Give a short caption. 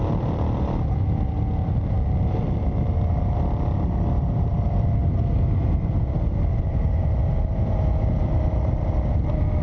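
A vehicle driving along a road: a steady low rumble of engine and road noise.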